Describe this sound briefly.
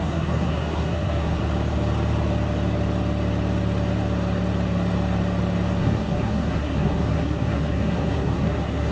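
Cold start of a GM 2.2-litre Ecotec L61 four-cylinder engine with its intake resonator removed.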